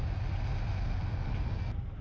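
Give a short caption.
Boat engine running steadily, with wind and water noise rushing over the microphone.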